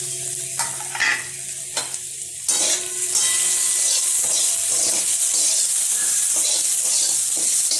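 Chopped onion and capsicum sizzling in hot oil in a kadai while a metal spatula stirs and scrapes the pan. The sizzle grows louder about two and a half seconds in, with a few sharp scrapes of the spatula.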